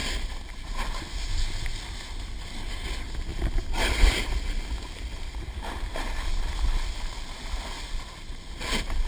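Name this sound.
snowboard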